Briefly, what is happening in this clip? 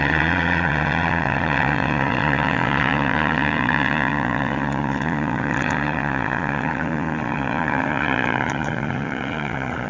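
Single-engine propeller light aircraft flying past.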